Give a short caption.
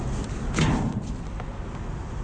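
Wind rumbling on the microphone while a flat-screen TV is handled against the metal rim of a dumpster.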